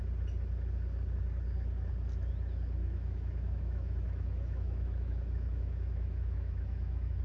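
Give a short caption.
Safari vehicle's engine idling with a steady low rumble, with a few faint high ticks.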